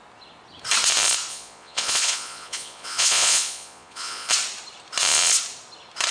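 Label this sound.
MIG welder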